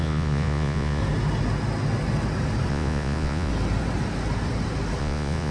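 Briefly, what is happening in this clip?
2024 Ford Mustang GT's 5.0-litre Coyote V8 running steadily at idle.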